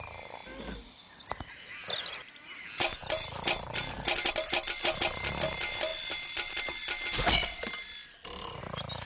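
Alarm-clock-style bell ringing with rapid strikes, starting about two and a half seconds in and lasting about five seconds. It stops with a sharp thud, followed shortly after by a brief rush of noise.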